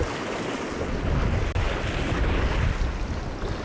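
Sea surf surging and breaking over the rocks below, with wind buffeting the microphone in gusts; it grows louder about one and a half seconds in.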